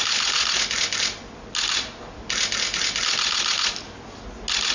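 Rapid clattering clicks in four bursts: a long one at the start, a short one about one and a half seconds in, another long one about two and a half seconds in, and a brief one near the end.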